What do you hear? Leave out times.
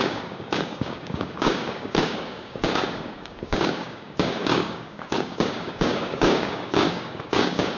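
Royal Fireworks 'Fireworks for all' consumer fireworks cakes firing a continuous barrage.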